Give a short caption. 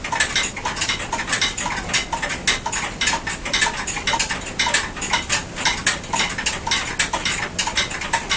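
Warmink Wuba Dutch wall clock ticking steadily and faintly, its escapement making an even run of clicks as the pendulum swings.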